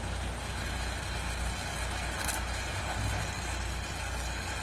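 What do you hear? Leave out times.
Oxy-acetylene welding torch flame hissing and rumbling steadily while a steel frame joint is welded, with a few sharp clicks.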